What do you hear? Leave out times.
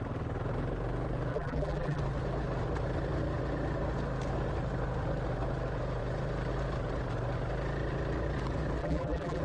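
A steady, loud engine drone that holds nearly the same pitch throughout, with no revving.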